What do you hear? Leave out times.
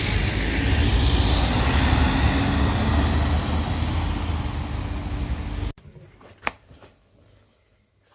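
Vehicle noise.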